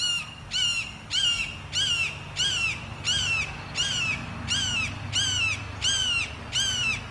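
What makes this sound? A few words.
hawk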